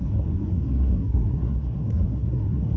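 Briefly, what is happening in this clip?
Steady low rumble of a moving car's tyre and engine noise heard inside the cabin.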